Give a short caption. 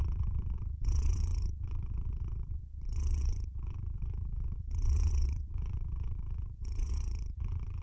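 A sleeping calico cat purring close to the microphone.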